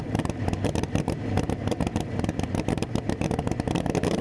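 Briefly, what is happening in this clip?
Modified mini tractor-pull machine's engine at full throttle with a wavering pitch.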